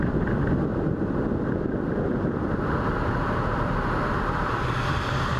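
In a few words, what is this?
wind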